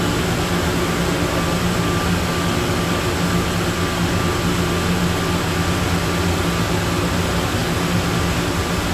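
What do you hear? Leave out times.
Atlanta airport Plane Train, an automated rubber-tyred people mover, running through its tunnel, heard from inside the car. It makes a steady low hum and rumble with a steady high whine.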